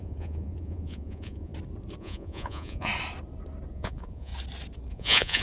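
Hands handling slippery cut pieces of eel on a wet wooden board: scattered small clicks and scrapes over a low steady rumble, with a sharper click about five seconds in.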